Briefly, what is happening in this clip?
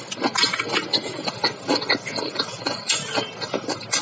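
Close-miked eating of fried pakoras: chopsticks clicking and scraping against a plate and mouth sounds of chewing, heard as frequent short clicks.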